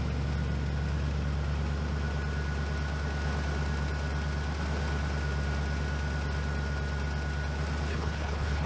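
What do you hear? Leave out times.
Custom 1957 Ford panel truck's engine idling steadily through its dual exhausts, with no revving.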